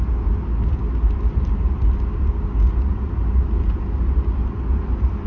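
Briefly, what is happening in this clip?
Cabin noise of a Boeing 737 MAX 8 taxiing, heard from a window seat beside the wing: a steady hum from the CFM LEAP-1B engines at idle over a low rumble from the landing gear rolling on the taxiway.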